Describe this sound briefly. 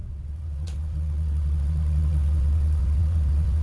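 BMW E46 exhaust heard at the tailpipes.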